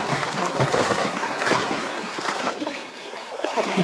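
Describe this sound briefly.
Legs wading through a shallow gravel-bottomed stream.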